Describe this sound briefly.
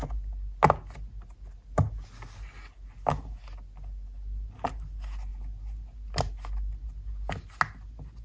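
Silicone pop it fidget toy: its bubbles are pressed one at a time, each giving a short sharp pop.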